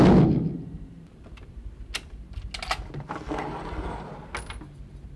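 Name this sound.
rifle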